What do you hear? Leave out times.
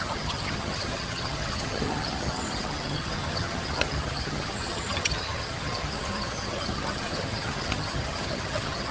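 Rapid rasping back-and-forth strokes of a hand saw working wood, in three bouts, the last one the longest.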